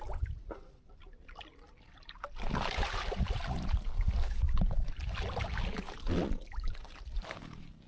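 Water splashing and sloshing as a fish is scooped into a landing net and lifted out, getting louder about two seconds in, with water streaming from the mesh.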